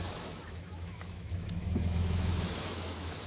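A 5-ton dump truck's engine running steadily while its raised bed tips out a load of soil, the dirt sliding and pouring onto the ground as a continuous rushing hiss over the low engine hum.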